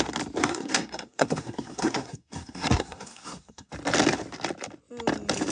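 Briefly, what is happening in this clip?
Close rustling and crinkling of a fabric tote bag and plastic as a hand rummages among small toys inside it. There is one long noisy stretch.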